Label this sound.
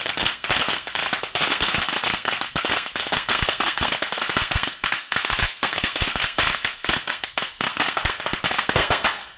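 firecrackers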